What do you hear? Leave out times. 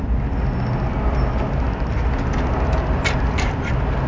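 Steady low background rumble, with a few faint clicks and taps as the horn pieces and a metal tape measure are handled.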